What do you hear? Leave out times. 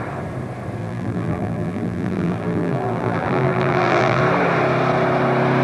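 Subaru RX Turbo rally car's turbocharged flat-four engine at speed on a gravel stage.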